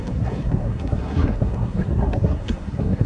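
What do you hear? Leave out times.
Wind buffeting the microphone, with sea water sloshing and splashing against the hull of a small outrigger boat: a loud, uneven rushing noise.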